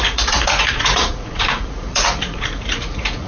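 Typing on a computer keyboard: a run of irregularly spaced keystrokes, fairly quiet.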